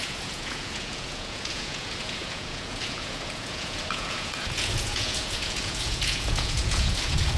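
Footsteps crunching over rubble and grit on a concrete floor, over a steady hiss. The crunching and a low rumble build up from about halfway in, after two sharp clicks.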